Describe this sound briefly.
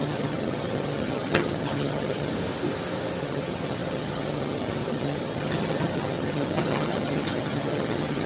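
A steady mechanical rumble with a faint steady hum, broken by a few light metallic clicks as steel rudder and steering fittings are handled.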